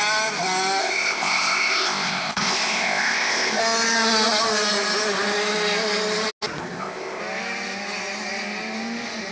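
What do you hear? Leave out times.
Racing go-kart engines revving up and down again and again as the karts accelerate out of corners and ease off into them, with several pitches at once at times.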